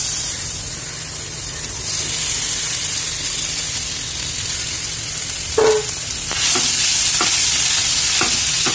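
Hot oil with spices sizzling in a frying pan as mashed potatoes go in and are stirred with a spatula. Several short knocks of the stirring come in the second half.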